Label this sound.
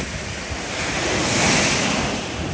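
waves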